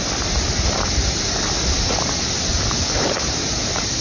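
Chorus of 17-year periodical cicadas: a steady, high-pitched droning buzz that never lets up.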